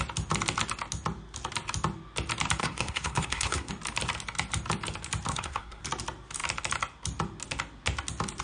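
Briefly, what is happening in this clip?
Fast typing on a Royal Kludge RK S108 mechanical keyboard with clicky blue switches and round, flat ABS double-shot keycaps.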